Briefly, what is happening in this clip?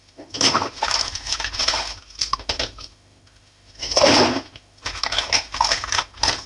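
Bath water splashing and sloshing in a large metal basin as a baby is washed by hand, in irregular bursts.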